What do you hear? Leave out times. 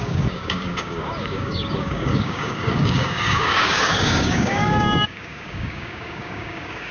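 Outdoor roadside sound with faint voices in the background.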